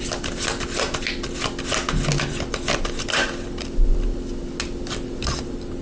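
A deck of oracle cards being shuffled by hand: a run of quick crisp clicks and flicks, busier in the first half and sparser later, as a new card is laid down on the wooden table.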